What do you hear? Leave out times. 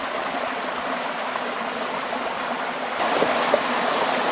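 Waterfall and stream.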